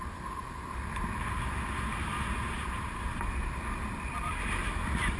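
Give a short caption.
Wind rushing over an action camera's microphone during a tandem paraglider flight.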